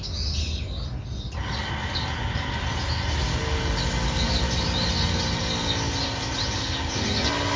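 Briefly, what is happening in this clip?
Handling clicks and knocks on an electric knapsack sprayer.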